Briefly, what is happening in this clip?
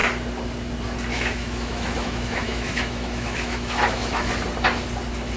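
Sheets of paper being handled and turned, a scatter of short, irregular rustles, over a steady low electrical hum.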